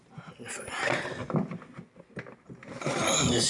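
Hands fumbling at the plastic battery compartment of a Ryobi 40-volt cordless mower, feeling for the battery release: scattered clicks and knocks, the sharpest a little over half a second in, then rubbing and handling noise near the end.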